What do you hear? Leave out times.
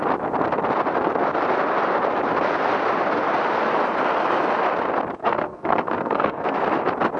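Strong wind buffeting the camera microphone.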